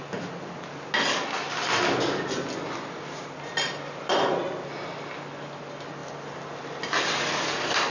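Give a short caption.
Steel spatulas scraping across a stainless-steel rolled-ice-cream cold plate in several short strokes.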